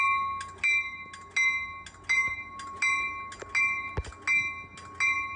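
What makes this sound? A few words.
train horn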